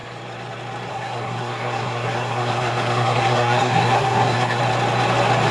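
Metal lathe running with its cutting tool turning a taper on a wooden handle, the cutting noise growing steadily louder; a steady motor hum underneath.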